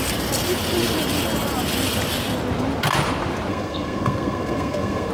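Outdoor street ambience: a steady wash of background noise with faint distant voices, broken by one sharp knock about three seconds in, the loudest sound.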